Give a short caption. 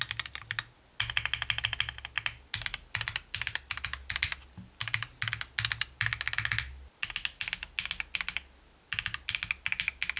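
Typing test on a stock Epomaker FirstBlood B67, a 65% gasket-mount mechanical keyboard with an acrylic case and polycarbonate keycaps.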